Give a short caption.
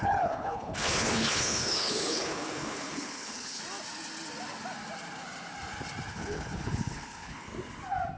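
Static test firing of a 5 kN bi-propellant rocket engine.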